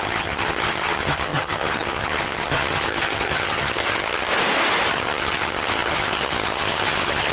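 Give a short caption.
Bird calls.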